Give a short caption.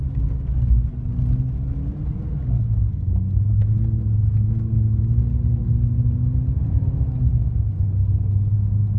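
VW Golf GTI 1800's 1.8-litre four-cylinder engine heard from inside the cabin while driving on a snowy road.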